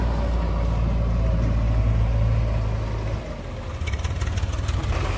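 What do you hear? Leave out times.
A Sonalika tractor's diesel engine runs as it pulls a trailer across a muddy field.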